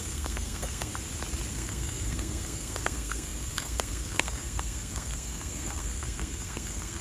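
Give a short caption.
Steady rain falling, with many separate raindrops ticking.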